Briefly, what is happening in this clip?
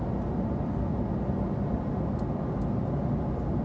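Airliner cabin noise at cruising altitude: the steady low drone of the jet engines and airflow past the fuselage, unchanging throughout.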